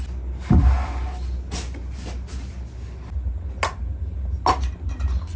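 A few sharp knocks and clicks over a steady low hum: the loudest knock comes about half a second in, with two more sharp clicks near three and a half and four and a half seconds in.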